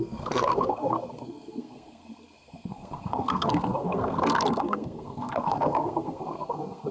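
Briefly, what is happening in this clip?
Scuba regulator exhaust bubbles from a diver breathing underwater.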